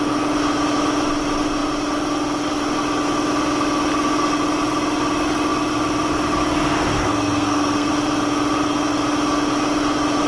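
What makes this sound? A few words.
machine drone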